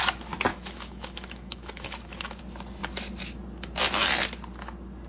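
A cardboard bacon box being opened and its plastic pouch pulled out and handled: scattered rustling and crinkling of plastic and cardboard, with a louder crinkling burst about four seconds in and a shorter one near the end.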